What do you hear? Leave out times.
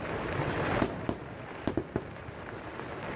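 Aerial fireworks shells bursting.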